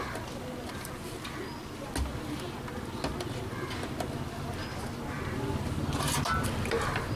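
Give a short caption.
Small clicks and rustles of wires being handled and fitted to the terminals of a switch, with a few sharp clicks.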